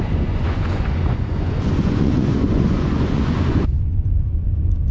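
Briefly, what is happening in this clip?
Wind buffeting the microphone.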